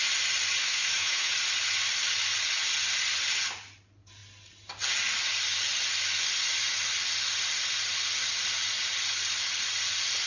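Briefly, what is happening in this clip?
Steam hissing loudly out of a stovetop pressure cooker's vent as its whistle weight is lifted by hand to let the pressure out. The hiss stops and starts again.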